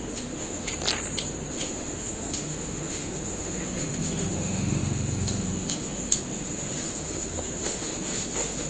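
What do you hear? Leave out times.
Crickets chirping in a steady high-pitched chorus.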